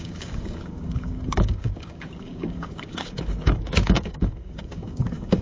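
Ocean water slapping and splashing against the hull of a Hobie pedal kayak moving through chop: irregular sharp slaps over a low rumble.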